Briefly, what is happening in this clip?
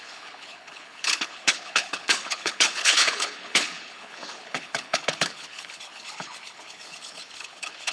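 Foosball play on a Bonzini table: sharp clacks of the ball struck by the rod figures and hitting the table walls, with the rods knocking.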